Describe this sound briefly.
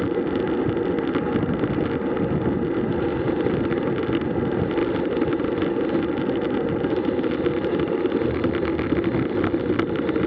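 Steady rushing wind and road noise from riding a road bike at speed, with scattered small clicks and knocks.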